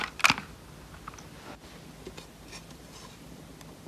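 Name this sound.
scraping tool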